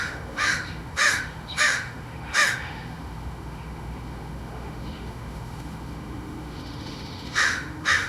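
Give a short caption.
American crows cawing in alarm at a gray fox: bouts of short harsh caws repeated quickly, two short runs of about five early on.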